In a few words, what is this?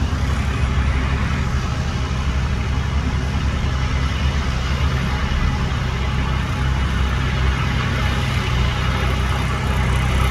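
backhoe loader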